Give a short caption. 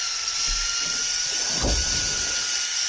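Electric fishing reel's motor whining steadily as it winds in line.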